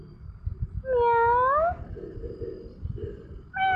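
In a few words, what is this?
pet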